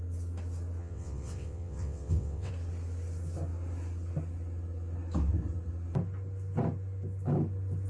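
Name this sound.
hand tools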